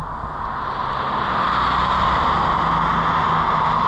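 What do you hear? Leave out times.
Road traffic passing on a highway.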